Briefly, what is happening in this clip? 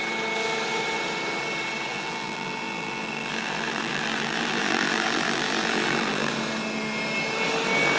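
Align T-Rex 700L Dominator electric RC helicopter in flight: a steady rotor and motor hum with a high whine.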